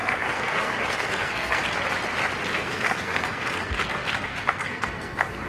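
Audience applauding: a dense, steady patter of hand claps.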